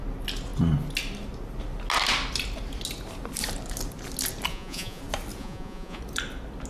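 A person chewing food, with small sharp clicks of chopsticks against a plastic lunchbox tray and a louder clatter about two seconds in.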